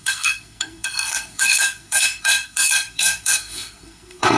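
Metal spoon scraping and tapping against a ceramic plate to knock chopped garlic into a bowl, in quick repeated strokes of about three a second. Near the end comes a louder, longer clatter.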